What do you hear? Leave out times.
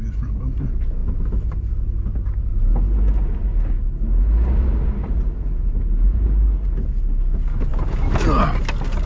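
Off-road vehicle's engine running at low speed as it crawls along a rough dirt trail: a steady low rumble.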